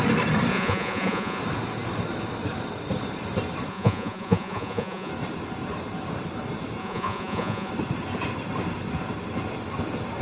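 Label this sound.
steam train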